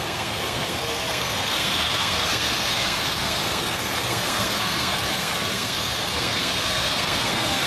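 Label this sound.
rain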